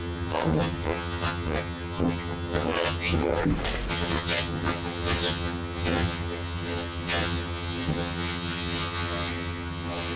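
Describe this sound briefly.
A cardboard trading-card box being opened and its foil-wrapped card packs handled and stacked on a table. Irregular rustles, crinkles and short taps.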